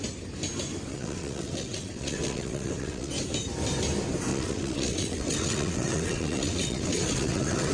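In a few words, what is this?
freight train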